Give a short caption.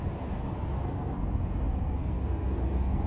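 Wind buffeting the microphone in a steady low rumble, with choppy sea waves washing against a seawall.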